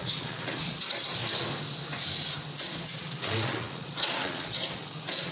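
Automatic CNC wire bending and butt welding machine running through its cycle as it bends wire into a rectangular frame. A steady motor hum runs under repeated short hisses and sharp clacks from its air-driven cylinders.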